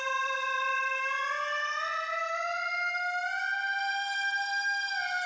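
A singer's voice holding a high C5 on an open vowel, then climbing smoothly up the scale to G5, holding it, and starting back down near the end. It is one clean, unbroken tone sung in what is taught as the pharyngeal voice, with no crack or break between registers.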